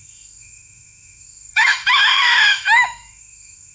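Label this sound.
junglefowl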